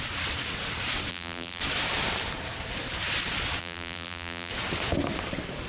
Rustling Grass 1
grass by the river
grass, river